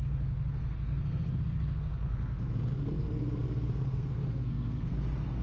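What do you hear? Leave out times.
Motorcycle engine running steadily while riding, heard on board the bike with road and wind noise.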